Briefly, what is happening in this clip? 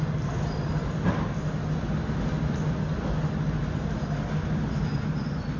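Inside a moving ER2 electric multiple-unit carriage: steady running rumble and rattle of the car with a constant low hum.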